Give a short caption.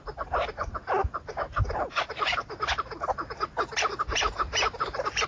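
Chukar partridges calling: long runs of short, rapid clucking 'chuk' notes.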